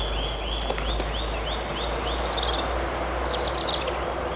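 Songbirds singing in the background: one bird repeats a short arched whistled note about three times a second, and another chimes in with higher, quick descending phrases between about two and four seconds in.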